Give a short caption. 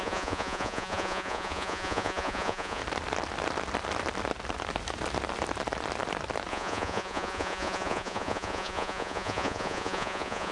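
Steady rain falling close to the microphone: an even hiss of many fine drop ticks that holds unchanged throughout.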